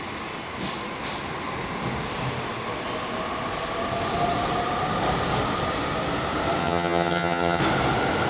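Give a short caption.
E257-series ten-car electric express train departing and accelerating past.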